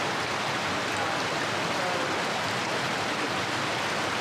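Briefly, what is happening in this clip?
Steady rushing of flowing water in a rocky ravine, even and unbroken.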